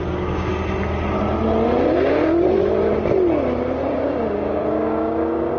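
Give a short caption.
Two cars at full throttle, one the 812 hp Horse Power Technics Stage 2+ BMW M6 F13 convertible with its twin-turbo 4.4-litre V8, rolling past and pulling away hard.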